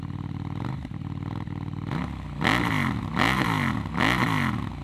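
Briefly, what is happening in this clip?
KTM 790 Duke stunt bike's parallel-twin engine idling, with its idle raised by an ECU remap for no-hands tricks.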